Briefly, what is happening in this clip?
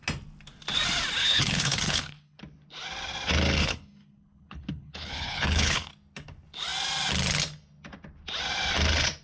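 DeWalt XR cordless impact wrench driving the wheel bolts onto a VW Crafter's steel wheel.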